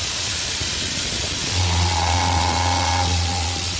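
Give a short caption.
CNC machining center running with a steady hiss.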